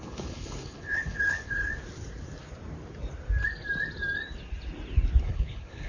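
A faint bird call: a phrase of three short, rising whistled notes, repeated three times about every two and a half seconds. A few low thumps come about four and a half seconds in.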